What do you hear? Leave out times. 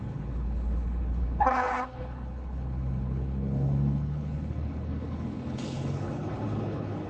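Pierce Enforcer fire engine pulling out on a call, its diesel engine running and revving.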